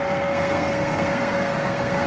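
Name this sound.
asphalt paver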